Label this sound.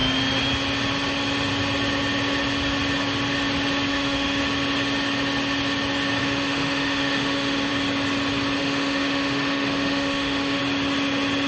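shop vacuum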